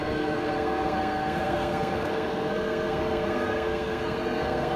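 Steady machine hum: several even tones over a low rushing noise, unchanging throughout. No separate sound from the flame stands out.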